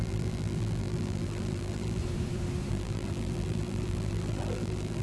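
Steady machine hum: one constant tone over low, even rumbling noise.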